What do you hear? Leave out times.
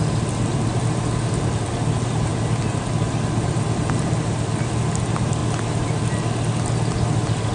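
Steady low rumbling noise with a few faint ticks scattered through it.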